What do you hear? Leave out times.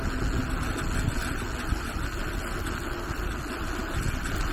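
Wind rushing over the microphone and steady tyre rumble from an electric bicycle riding on asphalt, slowly getting a little louder.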